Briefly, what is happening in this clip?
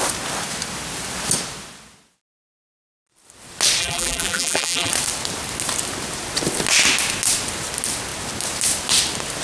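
Footsteps on dry forest floor: scattered crackles and snaps of leaf litter and twigs underfoot.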